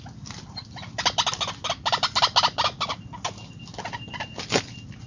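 A captured white-breasted waterhen clucking and squawking in a fast, harsh run as it is grabbed and handled, lasting about two seconds from around a second in. A single sharp click follows near the end.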